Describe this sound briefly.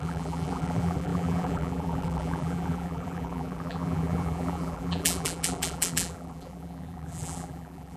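A hand lighter being struck while a medwakh pipe is lit and smoked.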